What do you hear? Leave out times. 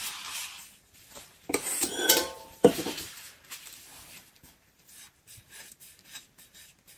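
Metal spatula scraping and smoothing soft frosting on a cake, in soft rasping strokes.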